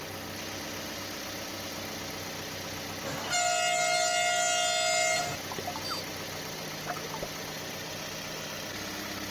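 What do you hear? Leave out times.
A steady engine-like drone.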